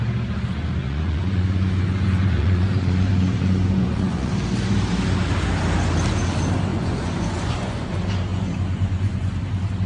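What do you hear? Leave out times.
A motor vehicle's engine runs with a low, steady hum.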